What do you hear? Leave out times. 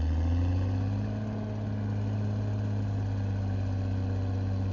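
Caterpillar D6R XL bulldozer's diesel engine working, its pitch rising and falling repeatedly under changing load.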